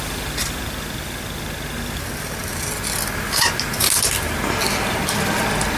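Small craft scissors snipping paper: two short, sharp snips about half a second apart, a little under three and a half seconds in.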